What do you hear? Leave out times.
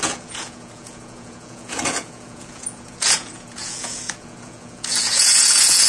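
WAP K21 21V cordless drill/driver running a twist bit into a steel plate held in a vise.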